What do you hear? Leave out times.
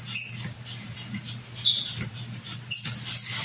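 Pencil scratching across cardboard poster board while tracing an outline: a few short strokes.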